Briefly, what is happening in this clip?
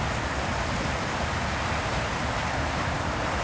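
Steady rushing noise of river water and wind across the microphone, even in level throughout.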